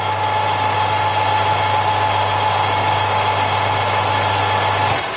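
Warco WM180 mini lathe running with a steady whine and hum, then switched off about four and a half seconds in and spinning down to a stop.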